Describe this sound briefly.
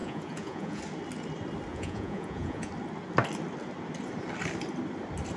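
Fingers squishing and mixing soft cooked rice on a steel plate, faint and wet.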